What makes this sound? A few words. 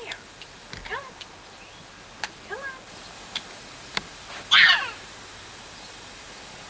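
child voice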